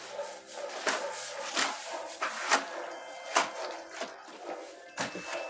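Hands smearing and patting wet plaster onto a clay chulha, with about four sharp knocks partway through.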